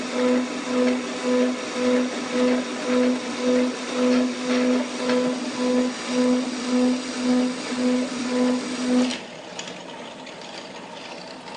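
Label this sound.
electric motor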